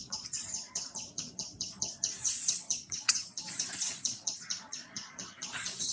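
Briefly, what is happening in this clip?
Wild birds chirping in repeated high bursts over a fast, even, high-pitched pulsing trill.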